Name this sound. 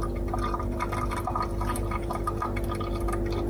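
espresso maker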